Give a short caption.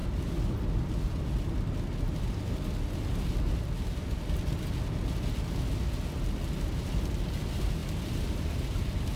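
Steady low rumble of a car's engine and tyres on a wet road, heard inside the cabin, with the hiss of rain on the car.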